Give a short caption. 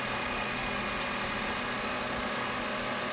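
RC race boat's motor running steadily, with hardly any change in pitch.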